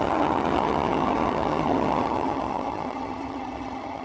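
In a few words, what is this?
train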